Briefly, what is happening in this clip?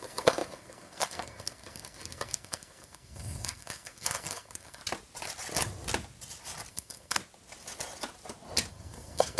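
Soft rustling and handling of a cardboard trading-card hobby box.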